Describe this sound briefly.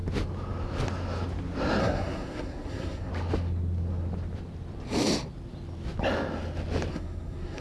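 Scattered light clicks and rustles of fishing tackle being handled as a pike rod is set up, with a few short, sharp noisy bursts.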